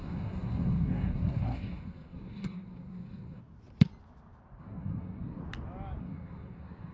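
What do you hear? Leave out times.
A punter's foot striking an American football on a punt.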